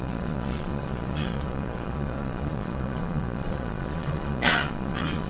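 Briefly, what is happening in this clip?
Tram running at low speed, heard from inside the car.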